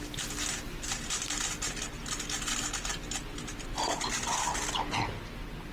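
Rapid plastic clicks and clacks of a Rubik's speedcube being turned and handled, with a few louder knocks near the end before it stops.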